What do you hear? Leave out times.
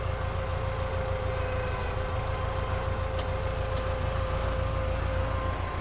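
Case 850B crawler dozer's diesel engine running steadily, heard from the operator's seat.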